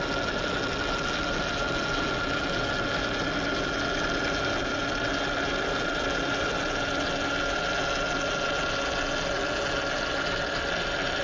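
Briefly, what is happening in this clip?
Electric motor and geared drivetrain of a 1/10-scale Boom Racing BRX02 RC crawler whining steadily at an even pitch.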